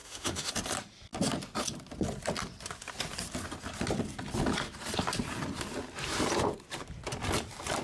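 Cardboard box with a clear plastic window being cut open and pulled apart by hand: a blade scraping along the seam, then rustling, scraping and many small clicks of cardboard and plastic, with a longer, louder scrape about two-thirds of the way through.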